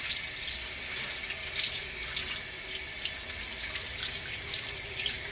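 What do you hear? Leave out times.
Tap water running into a stainless steel kitchen sink, the stream splashing steadily over hands and sardines being gutted and rinsed under it.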